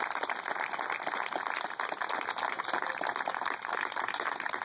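Small audience applauding, with individual hand claps distinct and irregular.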